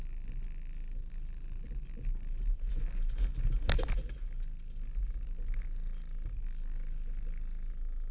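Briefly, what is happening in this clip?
Volkswagen T3 Syncro's engine running low and steady at slow off-road speed, heard from inside the cab, with small knocks throughout.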